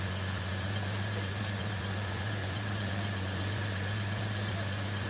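Diesel multiple-unit train's engines idling steadily: a constant deep hum with a faint, steady high whine over it.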